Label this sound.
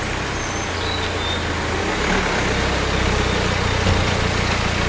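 car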